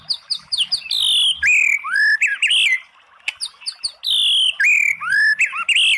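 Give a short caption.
White-rumped shama singing.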